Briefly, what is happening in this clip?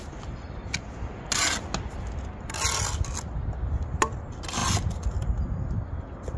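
Bricklaying work: a steel trowel scraping mortar and knocking against bricks as half bricks are laid and levelled.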